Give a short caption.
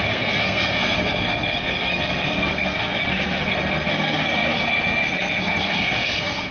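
SHANTUI crawler bulldozer's diesel engine running steadily under load as it pushes soil with its blade.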